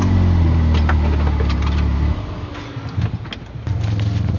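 Side-by-side UTV engine running at low trail speed. It drops off about two seconds in and picks up again near four seconds, with scattered knocks and rattles throughout.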